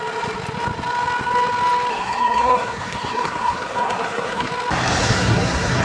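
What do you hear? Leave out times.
Mobile crane running as it hoists a personnel basket: a steady, even whine over its engine hum.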